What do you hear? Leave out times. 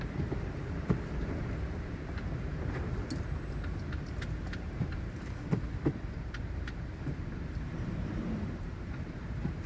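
Car driving slowly through flood water, heard from inside the cabin: a steady low rumble of engine and tyres in water, with scattered small clicks.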